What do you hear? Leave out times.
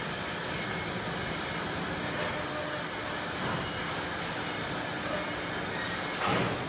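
Four-spindle wood CNC router running, one spindle cutting a board: a steady whine and hiss of spindle and cutter.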